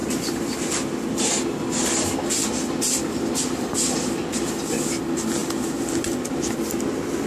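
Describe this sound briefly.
Scratching and rustling on a quilted bedspread as a puppy scrambles and paws about on it, in quick irregular scrapes over a steady low hum.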